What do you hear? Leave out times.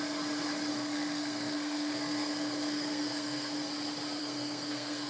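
Electric motor of a SilverCrest Minicer SFW 350 D3 350 W meat grinder, fitted with its tomato strainer attachment, starting up and running steadily with a constant hum and a high whine while pressing tomatoes into sauce.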